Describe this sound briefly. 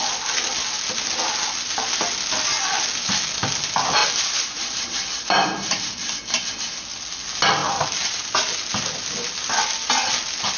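Egg fried rice sizzling in a nonstick frying pan while a spatula stirs and turns it, scraping and tapping against the pan.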